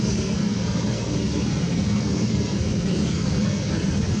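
A steady low engine hum with a constant pitch that does not change.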